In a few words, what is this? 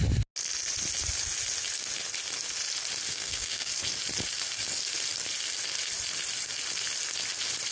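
frying pan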